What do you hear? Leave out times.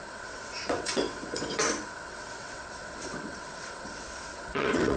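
Metal cutlery and kitchen utensils handled and set down on a wooden worktop: a dozen or so separate clinks and knocks at irregular intervals, over a faint steady hum.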